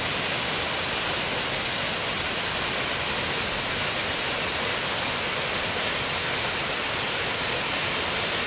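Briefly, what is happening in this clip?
Steady rush of water.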